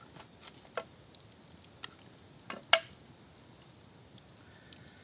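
A few sharp clicks and light knocks, the loudest a little past halfway, over a faint steady high hiss.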